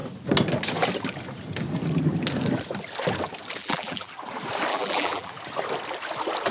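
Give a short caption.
Plastic sit-on-top kayak (Wilderness Systems Tarpon 120) being paddled away from a dock in shallow water: paddle strokes splash and water washes against the hull, with frequent sharp knocks and clunks from the hull and the gear on it.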